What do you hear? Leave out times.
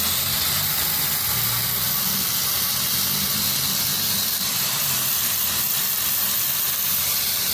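A steady hiss.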